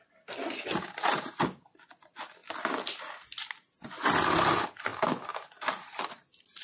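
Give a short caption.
Packaging of a trading card collection box being opened by hand: the clear plastic insert and cardboard rustle and crinkle in irregular bursts, with short pauses between them.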